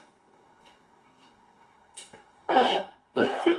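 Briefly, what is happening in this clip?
A woman coughing and clearing her throat.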